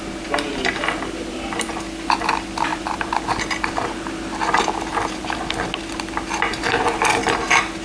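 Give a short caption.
Caribbean hermit crabs (purple pinchers) clambering over slate and a plastic bowl.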